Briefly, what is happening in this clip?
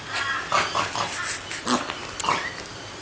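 A piglet's short calls in several bursts, with quieter gaps between.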